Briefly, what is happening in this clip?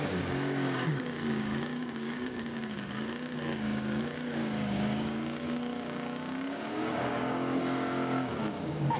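Mud bog truck engine running hard at high revs as the truck drives through a mud pit, its pitch rising and falling with the throttle.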